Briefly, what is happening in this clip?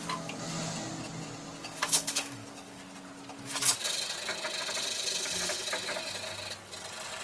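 Hand carving chisel and gouge slicing into wood in short, irregular cuts, each a crisp snick.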